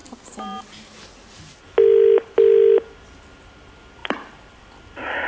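Keypad beeps from a novelty cat-shaped telephone as the last digits are dialled, then one cycle of British double ringing tone (two short buzzes in quick succession) over the line. A sharp click follows as the line connects, then hiss on the line near the end.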